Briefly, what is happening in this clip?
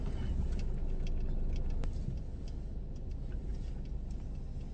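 Car engine running with a steady low rumble, heard from inside the cabin, with a few scattered clicks and knocks of handling.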